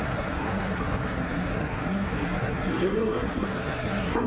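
Steady rushing wind noise on the microphone mixed with rolling noise from a moving ride. A short rising-then-falling tone sounds a little past three seconds in.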